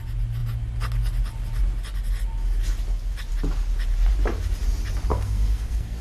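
Pen scratching on paper in short, irregular strokes over a low steady hum.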